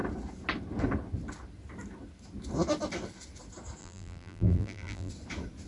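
Nigerian Dwarf goat bleating softly, with a short low thump about four and a half seconds in.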